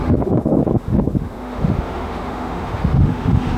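Wind buffeting a handheld microphone outdoors in irregular gusts, over a steady low hum.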